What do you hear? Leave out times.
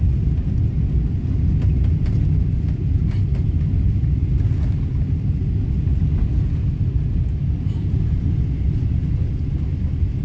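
Steady low rumble in the cabin of a Boeing 777-300ER rolling out along the runway after touchdown.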